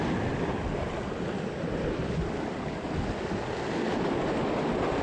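Ocean surf washing and breaking over jetty rocks, with wind buffeting the microphone. The wash swells louder about three and a half seconds in.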